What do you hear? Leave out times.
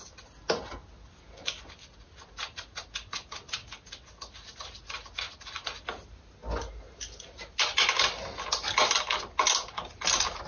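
Hand tools and engine parts clicking and clattering during engine disassembly.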